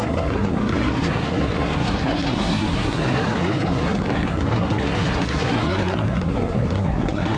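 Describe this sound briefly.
Gyroplane in flight: its engine drones steadily at a constant pitch, and several times wind rushing over the microphone drowns it out.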